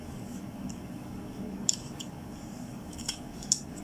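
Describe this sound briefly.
Small plastic toy accessories clicking and tapping as they are handled.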